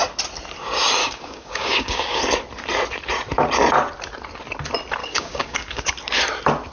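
Eating at the table: chopsticks clicking against a plate and chewing, with a louder slurp about three seconds in as a stem of minari (water dropwort) is sucked in.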